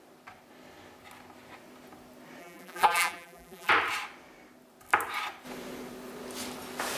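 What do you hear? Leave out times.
Chef's knife slicing sticky glacé cherries on a plastic cutting board.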